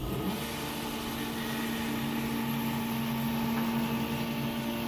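Several stepper motors driving a belt-driven, 3D-printed five-axis robot arm through a coordinated move: a steady motor whine with several held tones, the strongest coming in about half a second in.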